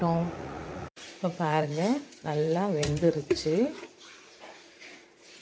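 A woman's voice speaking, broken off briefly about a second in, then going quieter over the last two seconds.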